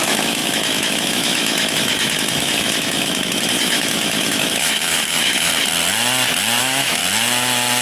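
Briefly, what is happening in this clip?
A large two-stroke chainsaw with a long bar is cutting into a huge tree trunk. Its engine note repeatedly rises and falls as the throttle is worked, with steady stretches at full speed while the chain is buried in the wood.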